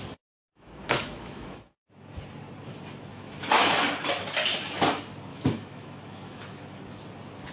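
Objects being handled and rummaged through: a sharp knock about a second in, then a burst of rustling and knocking, as of a cardboard box and its contents being shifted, with a last click shortly after, over a steady low room hum.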